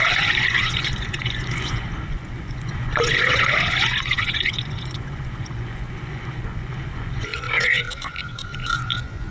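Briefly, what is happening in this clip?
Water and air bubbles rushing past an underwater camera towed on a trolling line, heard through its housing. The sound comes in several loud surges of gurgling, each with a rising tone, between quieter stretches of hiss.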